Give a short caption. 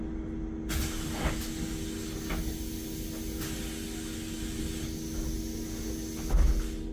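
Solaris Urbino 9 IV LE Electric bus, heard from inside: a steady electric hum.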